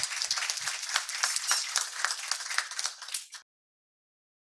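Audience applauding, many hands clapping together; the applause cuts off abruptly about three and a half seconds in.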